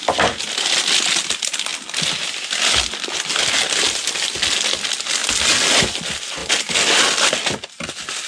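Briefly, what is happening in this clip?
Packaging crinkling and rustling as a new air filter is unpacked.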